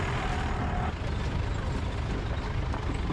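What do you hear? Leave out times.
Jeep engine running under load as it climbs a rough off-road track, with a steady low rumble and scattered rattles and knocks from the bumpy ride.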